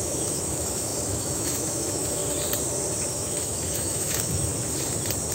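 Steady forest ambience with a low rumble, with a few faint crunches of footsteps on dry fallen leaves.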